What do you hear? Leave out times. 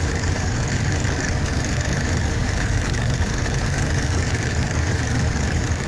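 Zerma PU500 plastics pulverising system running steadily, its mill and blower giving a continuous industrial drone and rushing hiss as it grinds plastic to powder.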